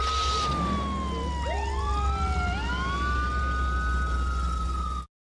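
Several police car sirens wailing at once, each rising and then slowly falling in pitch, out of step with one another, over a steady low rumble. The sound cuts off suddenly near the end.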